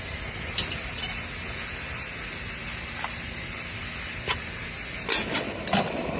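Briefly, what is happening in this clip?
Portable gas canister stove burning under a cook pot, a steady low rush, with a few sharp clicks and knocks of the metal pot and lid being handled.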